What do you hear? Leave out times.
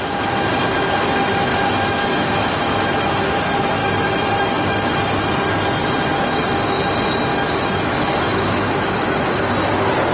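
E3 series Shinkansen train pulling into a platform and braking to a stop.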